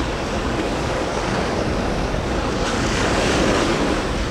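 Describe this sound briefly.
Sea waves washing in with a steady rush of wind.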